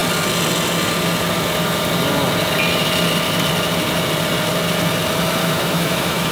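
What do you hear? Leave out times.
Crankshaft grinding machine running steadily.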